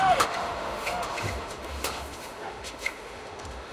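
Badminton racquets striking a feathered shuttlecock in a fast doubles rally: sharp hits about twice a second, the loudest right at the start, over the steady murmur of an arena crowd.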